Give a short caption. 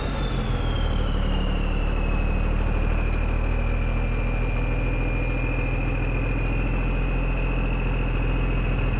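1989 International F5070 dump truck's engine running at idle.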